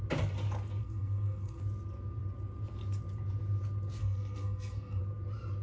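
A person chewing a bite of a sausage sandwich, with small mouth clicks, over a steady low hum.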